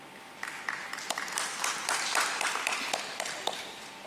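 A small group applauding, starting about half a second in. One pair of hands claps louder than the rest, about four even claps a second, then the clapping stops just before the end.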